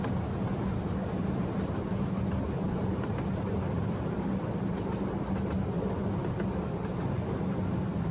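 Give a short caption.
A 12-inch gauge miniature train running along its track, heard from an open carriage: a steady rumble of wheels on rails with a few faint clicks.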